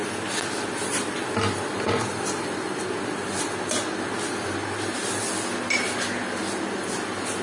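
Kitchenware knocking and clinking: a blender jar and a metal mesh strainer touching against a clay pot while green spiced water is strained, about five short sharp knocks spread over several seconds above a steady background hum.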